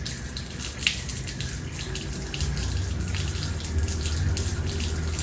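Water running from a tap in a steady stream onto a steel pot and a tiled counter, with a few sharper splashes as a hand is wetted in the stream.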